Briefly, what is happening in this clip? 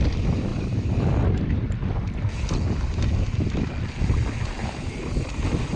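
Wind buffeting the microphone of a camera on a mountain bike riding fast down a dirt trail, a steady loud rumble with tyre noise on the dirt. Frequent short clatters and knocks come from the bike over bumps.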